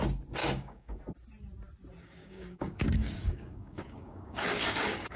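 An interior door is handled by its knob and opened, with knocks and footsteps, then a single sharp door bang about three seconds in, the loudest sound. Near the end, crunching underfoot on packed snow begins.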